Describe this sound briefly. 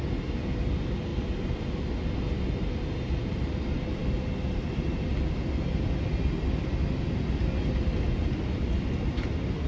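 Boeing 777-300ER cabin noise during landing: a steady rumble.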